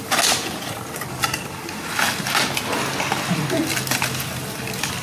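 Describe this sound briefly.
A young macaque scrabbling down tree bark and over dry leaves: a handful of sharp crackles and clicks.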